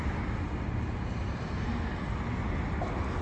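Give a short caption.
Steady low background rumble of a busy public place, with faint voices murmuring in the distance.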